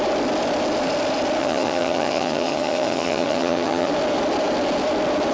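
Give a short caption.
Home-built turbocharger turbojet running steadily on a test stand: a loud, even roar with a steady mid-pitched drone running through it.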